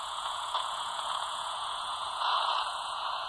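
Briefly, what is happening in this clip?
Albrecht AE2990 AFS handheld CB radio's speaker while tuning across the 27 MHz band.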